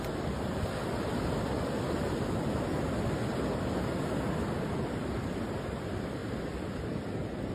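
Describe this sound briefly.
Ocean surf breaking on a beach, with wind buffeting the microphone as a steady rushing noise.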